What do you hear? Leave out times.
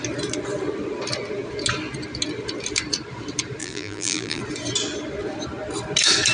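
Irregular sharp clicks and taps of multimeter test probes against a sprinkler valve tamper switch's terminals and housing.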